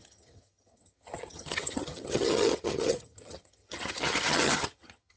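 Crumpled brown kraft packing paper rustling and crinkling as a hand digs through it in a cardboard box, in two spells of a second or two each.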